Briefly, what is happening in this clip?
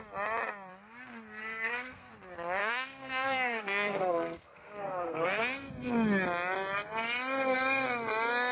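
Snowmobile engine revving hard and repeatedly, its pitch swooping up and down with each burst of throttle.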